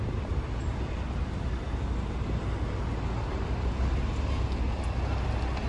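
Street traffic: cars passing on a city street, a steady low rumble with no single standout event.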